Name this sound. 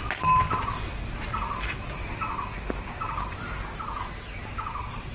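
chirping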